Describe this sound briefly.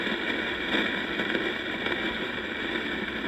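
Steady hiss from the small built-in speaker of a Wynford Hall NSI-70R AM/FM radio cassette recorder, coming on suddenly.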